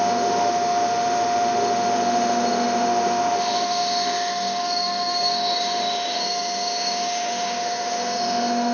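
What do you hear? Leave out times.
Powermatic table saw running steadily.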